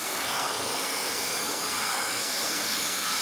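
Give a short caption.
Compressed-air hiss of an APP pneumatic cartridge spray gun spraying rubbery sealant onto a car's sill.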